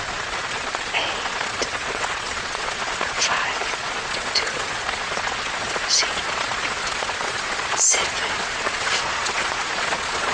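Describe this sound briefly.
Steady rain with scattered sharp drip-like ticks.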